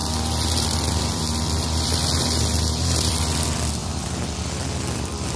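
STIHL FR3001 backpack brushcutter's two-stroke engine running at working speed, its nylon-line trimmer head whipping through tall grass. The engine note wavers slightly as the line meets the grass, with a steady hiss over it.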